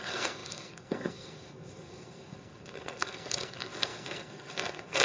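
Plastic sandwich bag crinkling in the hands as dough balls are tossed in the sugar inside it, in irregular bursts that grow louder near the end.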